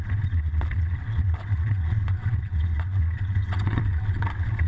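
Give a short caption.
Steady low rumble of road vibration and wind picked up by a GoPro HERO-960 mounted on a moving bicycle's frame.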